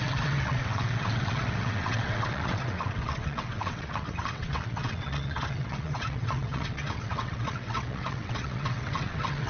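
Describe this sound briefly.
Horse-drawn kalesa on an asphalt road: the carriage horse's shod hooves beat a steady, even clip-clop, over a continuous low road rumble.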